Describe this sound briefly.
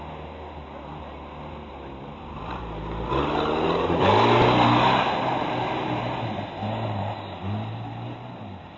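Off-road trial vehicle's engine running steadily.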